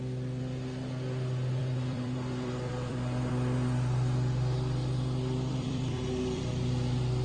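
Scag Tiger Cat II zero-turn mower mowing with its engine running steadily. It grows louder as the mower comes close, loudest about halfway.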